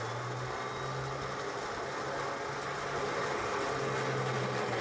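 Electric 4x4 recovery winch running steadily as it spools in the winch rope, taking up slack and bringing tension onto a double-line pull. The motor's hum grows slightly louder toward the end and stops at the very end.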